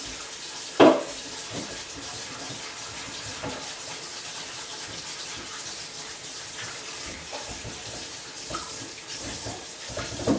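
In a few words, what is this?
kitchen sink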